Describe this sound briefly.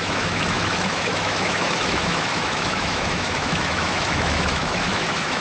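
Loud, steady rush of stream water running through a tunnel under a highway, with a low, steady hum of passing truck and car traffic beneath it.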